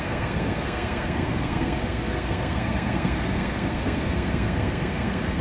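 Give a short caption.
Steady interior noise of a commuter train running at speed, heard from inside a passenger coach: an even, low rumble of wheels on the track with a constant hiss.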